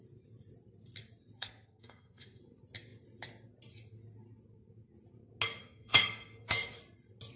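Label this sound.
spoon and bowl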